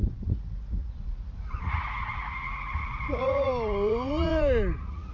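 Low rumbling with uneven thumps, then a steady high whine for about three seconds; over the whine a voice makes a long, wavering sound that rises and falls twice.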